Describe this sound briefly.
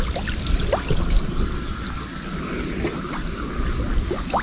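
Water sloshing and trickling around someone working in shallow water.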